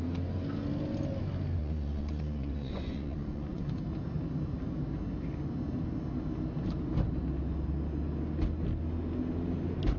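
Steady engine and road rumble heard inside a moving car, with a few short knocks in the second half.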